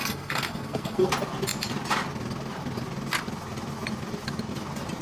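Scattered light clicks and taps of hand tools on engine parts during assembly, over a steady low hum.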